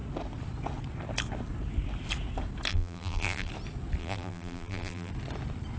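A person biting into and chewing crispy breaded fried chicken, the coating crunching in sharp, irregular clicks.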